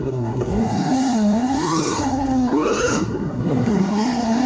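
5-inch FPV quadcopter's T-Motor F60 Pro IV 1950kv brushless motors and props buzzing, the pitch swooping up and down with the throttle, rising sharply about two and three seconds in. Wind rushes over the onboard camera's microphone.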